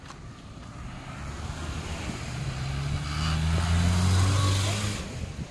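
Engine of a Maruti Gypsy safari jeep running close by. Its low drone grows louder to about three and a half seconds in, then drops away.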